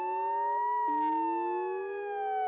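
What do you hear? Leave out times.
Several fire engine sirens sounding together, their wailing tones rising and falling slowly over one another.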